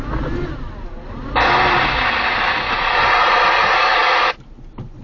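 A loud burst of static hiss starts suddenly about one and a half seconds in and cuts off abruptly about three seconds later. It is preceded by a few wavering tones.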